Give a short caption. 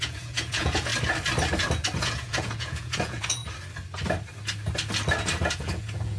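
Rapid, uneven metallic clicking and clattering of 4L60E automatic transmission gear-train parts as the input shaft is wiggled back and forth with vice grips clamped on its splines, working the drums and planetary gears into place.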